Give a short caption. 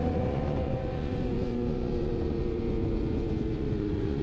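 BMW S1000RR's inline-four engine running at riding revs under a rush of wind, its pitch rising and falling gently with the throttle.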